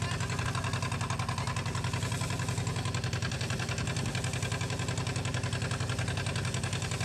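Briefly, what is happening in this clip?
Boat's engine running steadily with a low, even hum, over a steady hiss of water along the hull.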